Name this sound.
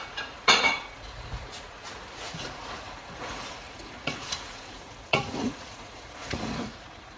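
stirring pan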